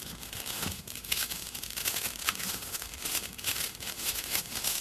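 Clear plastic packaging bag crinkling as it is pulled from a cardboard box and handled: a dense, irregular run of crackles.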